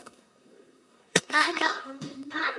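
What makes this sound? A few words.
child voice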